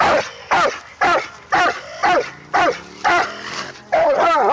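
Coonhound barking in a steady chop, about two barks a second, then one longer, wavering bawl near the end.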